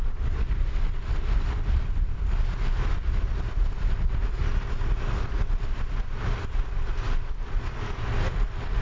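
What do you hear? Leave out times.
Vintage tractor engines running, under a steady low rumble of wind on the microphone.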